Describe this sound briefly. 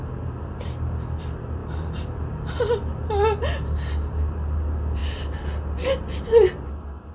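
A woman sobbing and wailing in distress.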